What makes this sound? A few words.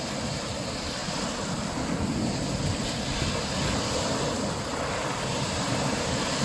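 waves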